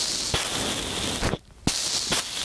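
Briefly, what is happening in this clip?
Kinetic sand pressed and packed around small microphones buried in it, heard right at the microphones as dense crackling and crunching.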